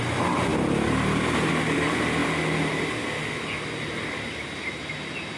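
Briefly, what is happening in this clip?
A motor vehicle passing by.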